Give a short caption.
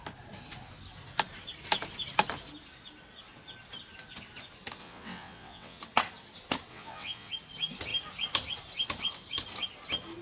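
Outdoor farm ambience.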